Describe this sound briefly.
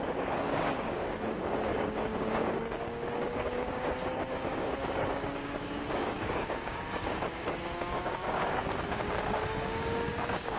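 Yamaha R6 inline-four sportbike engine under way, heard from a camera on the bike with wind noise on the microphone.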